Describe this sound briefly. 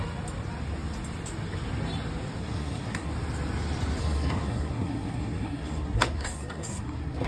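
Roadside food-stall ambience: a steady low rumble of traffic with indistinct background voices.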